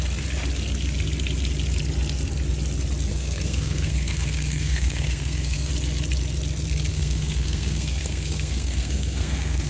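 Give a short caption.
Water spraying and splattering from a spray bar's two nozzles, fed by gravity alone before the pump is running, over a steady low hum.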